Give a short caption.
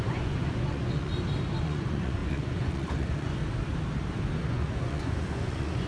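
Steady low rumble of street traffic from motorbikes and cars, with a few short horn toots scattered through it.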